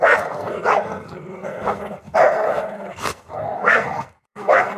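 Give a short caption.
Puppy growling with short barks and yips in quick, irregular bursts: play growling while it tugs and chews on a leash.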